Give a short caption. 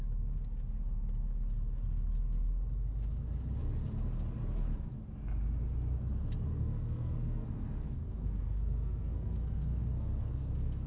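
Semi-trailer truck's diesel engine running under way, heard from inside the cab as a steady low rumble.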